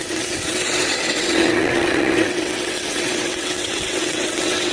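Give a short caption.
Wood lathe running with a steady hum while a hand-held turning tool cuts the spinning cherry-wood blank, a rough scraping cut that swells and fades as the tool moves.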